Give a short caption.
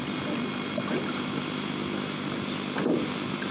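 Steady faint hiss of old video-tape audio.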